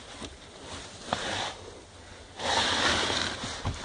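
Handling noise of hands working under a car dashboard: a sharp click about a second in, short rustles, and a longer hissing rustle around the middle, with a few small clicks near the end.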